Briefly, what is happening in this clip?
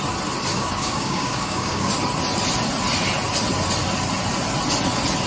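Steady drone of a running automatic screen printing machine.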